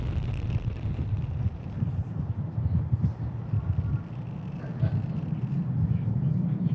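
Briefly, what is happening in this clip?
Steady low rumble of the Falcon 9 first stage's nine Merlin 1D engines during ascent, with faint voices in the background.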